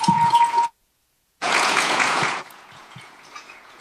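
Audience applause after a talk, with a steady high tone over it for the first second. The sound drops out completely for under a second, comes back, and stops about two and a half seconds in, leaving faint room noise.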